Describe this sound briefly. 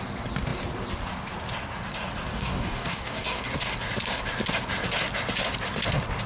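Hoofbeats of a barefoot Thoroughbred mare cantering on sand footing.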